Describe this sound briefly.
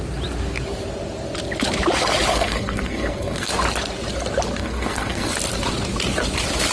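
Light water sloshing and trickling at the river's edge.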